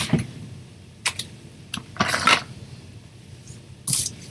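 Craft materials being handled on a tabletop: a sheet of paper laid down and moved about, with a few short rustles and taps, the loudest about two and a half seconds in.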